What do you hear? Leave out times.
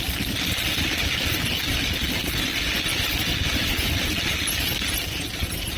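Bicycle tyres rolling fast over a crushed-limestone trail: a steady gritty hiss with fine clinking, over a low wind rumble on the microphone.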